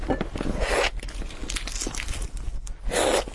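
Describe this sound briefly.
Eggshell being cracked and peeled by hand off a fertilized egg (huozhuzi): small crackles and tearing of shell and membrane.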